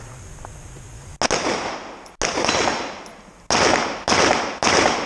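9mm Glock pistol shots, each followed by a short echo that dies away. A fast pair comes just under one and a half seconds in and another shot a second later, then four more at about half-second spacing.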